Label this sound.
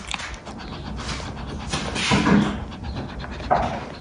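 dog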